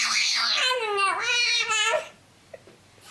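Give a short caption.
A baby squealing.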